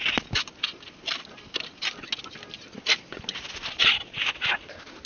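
Kitchen utensils and steel dishes being handled at a gas stove: irregular light clinks, taps and short scrapes, a few each second.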